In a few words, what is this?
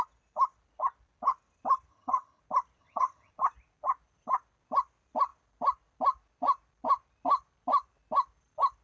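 waterhen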